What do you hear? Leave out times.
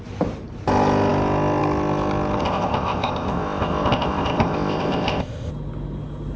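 Capsule coffee machine brewing.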